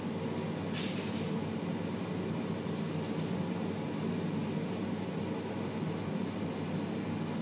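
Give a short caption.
A few sharp clinks of a metal cooking utensil against a large aluminium pot while stirring.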